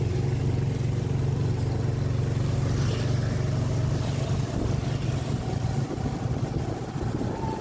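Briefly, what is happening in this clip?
Motorcycle riding along a road, heard from the back seat: engine running under heavy wind noise on the microphone.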